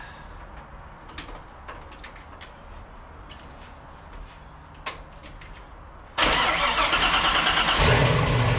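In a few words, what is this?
car engine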